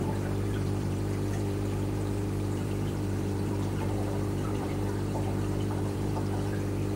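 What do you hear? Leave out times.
Reef aquarium's circulation pumps running with a steady hum, under the irregular trickle and splash of water moving through the tank's plumbing.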